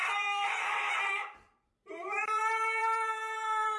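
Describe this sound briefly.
A husky howling in three long howls.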